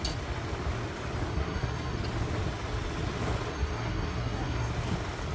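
Steady low rumble, with a brief ringing clink about a quarter of half a second in.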